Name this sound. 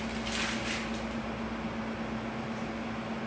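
piping bag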